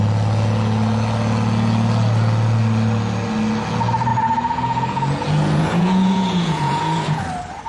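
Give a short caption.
Diesel pickup truck engine running with a steady deep note.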